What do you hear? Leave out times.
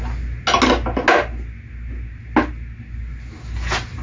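A wrench and the parts of an Orion XT8 Dobsonian telescope's base being handled: a series of separate clanks and knocks.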